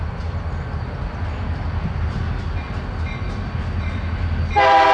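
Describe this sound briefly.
Diesel locomotive horn sounding a chord of several tones in the grade-crossing pattern: two long blasts, one short.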